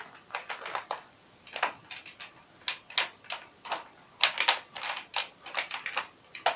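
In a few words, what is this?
clicks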